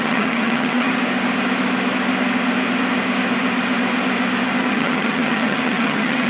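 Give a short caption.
Small LED pocket projector's cooling fan running: a steady hiss with a low hum underneath.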